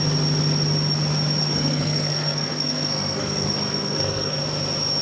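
Motor driving the well pump, running steadily: a constant drone with a thin high whine over it.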